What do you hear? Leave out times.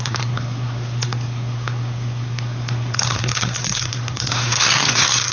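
Clear plastic sleeve of bagged diamond-painting drills crinkling as it is handled and turned: scattered light crackles.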